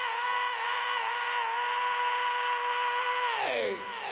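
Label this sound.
singing voice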